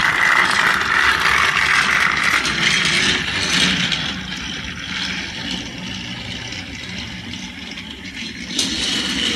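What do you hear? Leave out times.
Motorized Thomas & Friends toy engines Gordon and Winston running on plastic track: a continuous small-motor and gear whir with the wheels rattling and clattering over the track joints.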